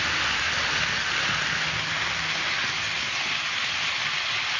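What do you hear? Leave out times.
HO scale model freight train rolling along sectional track, its wheels running on the rails along with the locomotives' motors.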